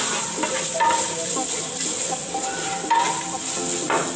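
Wooden spoon stirring onions, garlic and spices frying in oil in an aluminium pot, over a low steady sizzle. Three times the spoon knocks against the pot with a sharp clack that rings briefly.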